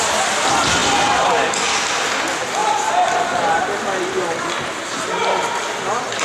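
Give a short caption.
Ice hockey play: skates scraping on the ice, knocks of sticks, puck and boards, and players' voices calling out.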